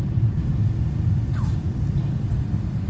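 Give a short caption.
Steady low rumble of a jet airliner's cabin in flight: engine and airflow noise during the descent.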